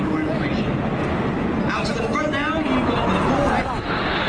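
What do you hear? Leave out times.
BAE Hawk T1 jet trainers flying past in formation.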